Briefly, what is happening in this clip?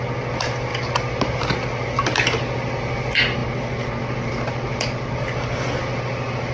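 Eating and handling noises: a black plastic fork clicking and tapping, and the glass dish of chicken being worked, about a dozen scattered sharp clicks over a steady low hum.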